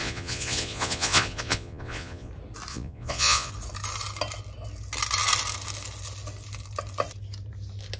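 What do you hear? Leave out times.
Foil sauce sachets and meal-kit packaging crinkling and rustling in the hands in irregular bursts.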